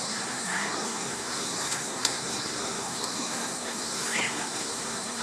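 A honeybee swarm buzzing: the steady hum of many bees in flight around the cluster as it is being coaxed into a box.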